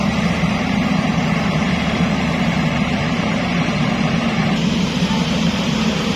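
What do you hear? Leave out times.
Engine of a tracked hydraulic excavator running steadily under load while its bucket digs and lifts soil.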